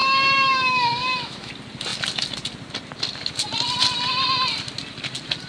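An animal calling twice: a long, high call lasting under two seconds that rises and falls, then a shorter, wavering one, with light clicks and rustles in between.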